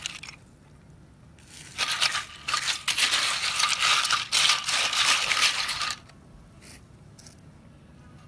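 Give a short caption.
Wet clam shells clattering and clinking against one another as a hand stirs and sifts through a heap of them in a steel basin.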